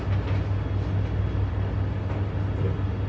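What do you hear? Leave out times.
Steady low room hum.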